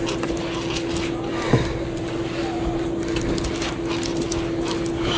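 Sportfishing boat's engine humming steadily under wind and sea noise, with faint clicks from a conventional reel being cranked in against a hooked tuna.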